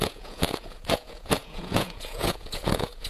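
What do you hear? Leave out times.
Crushed ice being bitten and chewed close to the microphone.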